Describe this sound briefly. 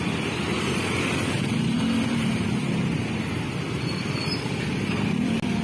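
Road traffic at a level crossing: many motorcycles and cars running and moving off across the tracks together. Engine notes rise and fall a few times over a steady traffic din.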